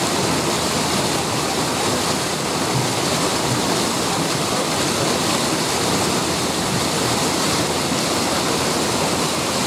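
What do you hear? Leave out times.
Steady rush of flowing water in a canal, an even noise with no separate splashes or calls standing out.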